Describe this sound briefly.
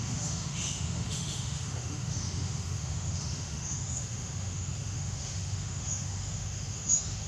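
Forest ambience: a steady low rumble under a steady high insect-like hum.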